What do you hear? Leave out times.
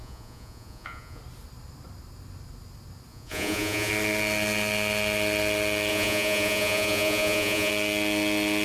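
Handheld power drill boring into a brick masonry wall to fix a wooden support board.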